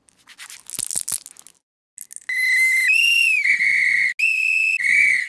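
A run of shrill whistle blasts on plastic whistles. The pitch jumps between a lower and a slightly higher tone every half second or so, and a short higher blast comes at the end. Before them, about half a second in, comes a scatter of clicks and crackles.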